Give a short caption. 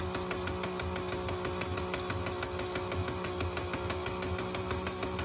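Electric motor of a Lionel toy-train conveyor loader accessory running: a steady hum with a fast, regular clatter from the belt drive.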